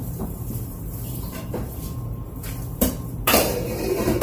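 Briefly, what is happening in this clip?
Kitchen clatter: scattered knocks and clinks of dishes and pots being handled.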